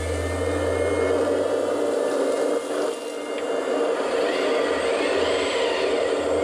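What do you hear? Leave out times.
Electric hydraulic pump of a 1/14-scale Kabolite 970 RC hydraulic excavator whirring steadily as the boom and bucket move and the upper body swings.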